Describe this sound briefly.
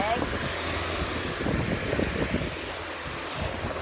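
Rustling and handling noise right at a hand-held phone's microphone.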